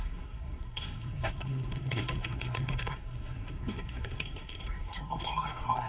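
Clicks and clinks of metal starter-motor parts being handled: the armature, the aluminium drive-end housing and the rods and tools in it. Near the end a pitched tone that steps up and down a little joins in.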